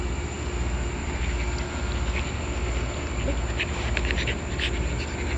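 Steady high-pitched insect buzz with a low rumble underneath, and a cluster of short clicks and rustles about three and a half seconds in.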